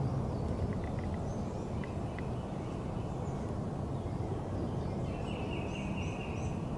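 Steady rush of a shallow woodland stream with small birds chirping, and one longer, louder high call about five and a half seconds in.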